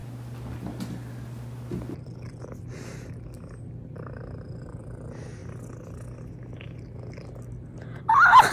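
Domestic cat purring steadily close to the microphone as it rubs against a face. Near the end comes a short, loud, high cry that falls in pitch.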